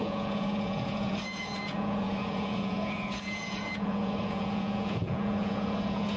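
Electric band saw running with a steady hum as its blade slices through mahseer fish steaks, with two brief brighter whines about one and a half and three and a half seconds in as pieces are pushed through the blade.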